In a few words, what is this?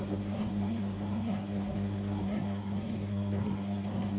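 washing machine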